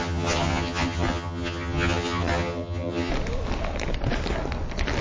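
Clear plastic packaging crinkling and rustling as hands turn over and handle the wrapped, folded fabric bag inside, with one louder bump about two and a half seconds in.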